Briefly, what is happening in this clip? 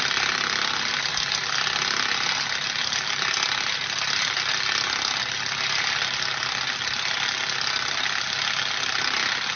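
Impact wrench hammering without a break, working to loosen a nut on the front hub.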